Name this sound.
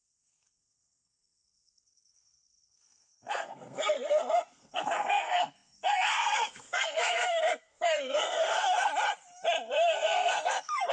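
dog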